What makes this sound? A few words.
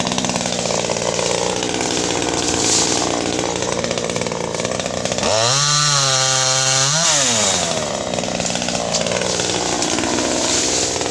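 chainsaw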